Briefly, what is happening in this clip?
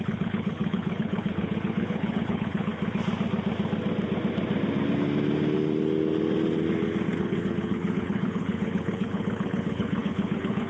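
Kawasaki Vulcan 800 V-twin running at riding speed through Vance & Hines Straight Shots exhaust pipes with the baffle plug removed. The low beat holds steady.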